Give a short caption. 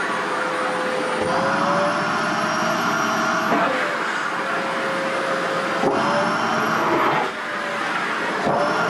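Sharp EC-KP7F-A stick vacuum cleaner running continuously while its nozzle sucks up a polyester skirt.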